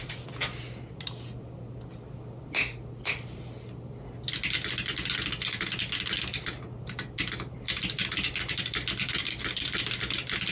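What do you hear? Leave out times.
Typing on a Mercutio 40% mechanical keyboard with stem-lubed Gateron Yellow KS-3 linear switches and blank ABS keycaps, in a two-plate FR4 sandwich case with no foam.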